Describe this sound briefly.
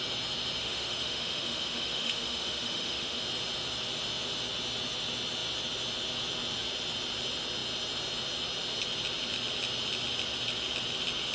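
Uncovered hard disk drive running: a steady high whine from the spinning platter and spindle motor, with the read/write head actuator clicking as it seeks.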